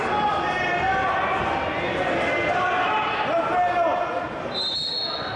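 Voices of coaches and spectators calling out in a large gym throughout, and about four and a half seconds in one short, steady, high-pitched blast of a wrestling referee's whistle.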